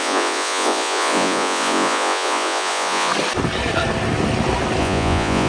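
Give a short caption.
Water rushing and splashing past a moving boat's hull and outrigger float, with wind.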